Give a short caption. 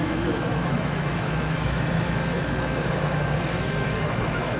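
A fire engine's engine running with a steady low rumble and hum, with indistinct voices of onlookers talking in the background.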